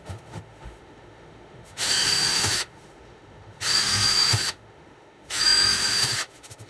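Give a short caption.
Electric drill run in six short bursts, the third the longest, each with a steady high whine, drilling holes through a clear plastic sheet laid on a wooden plank. Small clicks and handling noises follow as the parts are fitted.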